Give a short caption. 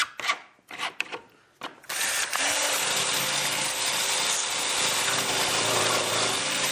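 Tool work as parts are taken off a rotor blade. First comes a run of quick rhythmic strokes.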